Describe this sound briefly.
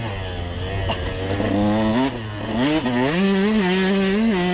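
Dirt bike engine being ridden hard, its revs climbing and dropping over and over as the throttle is opened and rolled off, with a few brief dips where the throttle closes.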